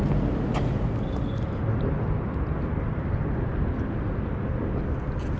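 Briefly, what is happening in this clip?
Steady low outdoor rumble.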